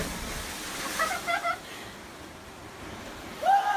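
Sea water rushing and churning in a rock cave just after a jumper plunges in, loudest at the start and settling within about a second. Short voice-like calls come about a second in, and a louder call near the end.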